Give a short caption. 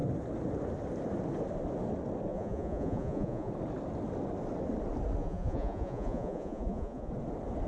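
Wind buffeting the action camera's microphone.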